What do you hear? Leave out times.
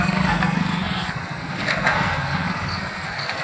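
Wooden toothed rake dragged through a layer of loose granules on concrete, a steady rough scraping and rustling, with a low hum and indistinct voices underneath.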